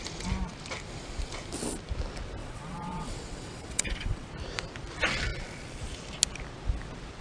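Spinning reel being handled: several sharp clicks from the bail and handle as the line is reeled and cast, from about halfway through. Earlier, two short pitched animal calls sound a couple of seconds apart.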